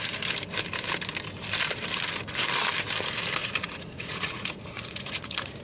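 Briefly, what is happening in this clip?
A Gideon's Bakehouse cookie's pleated paper wrapper crinkling as it is unwrapped and handled, in irregular rustles and crackles.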